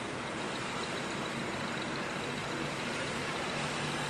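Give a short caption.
Vintage tractor engine running steadily under heavy load as it drags a weight-transfer pulling sled. It grows slowly louder as the tractor comes closer.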